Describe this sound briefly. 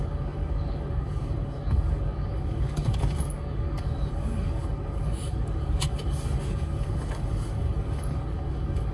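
Minivan engine idling steadily, heard from inside the cabin.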